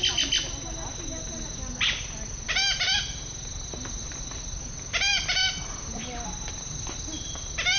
Parque Nacional Natural Amacayacu, Amazonas, Colombia - Pájaro Arrendajo
Este pájaro imita a otras aves, ranas y hasta machete afilando
20 August 2013, 18:05